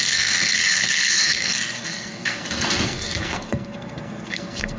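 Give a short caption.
Plastic toy monster trucks being handled, with clicking and rattling of plastic parts.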